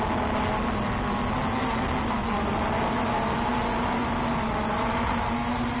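Electric motors of a radio-controlled boat drone running steadily, picked up close by its onboard camera: a loud whine with a low hum that wavers slightly in pitch, over a heavy rumble.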